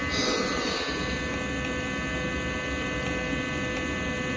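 Steady low electrical hum with several faint steady tones, even throughout.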